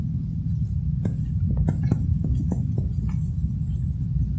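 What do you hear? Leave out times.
A vehicle driving on a dirt mountain road, heard from inside the cabin: a steady low rumble with scattered small clicks and knocks.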